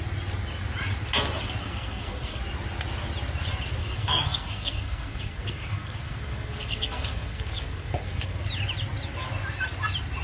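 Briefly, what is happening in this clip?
Chickens clucking and giving many short high chirps over a steady low rumble.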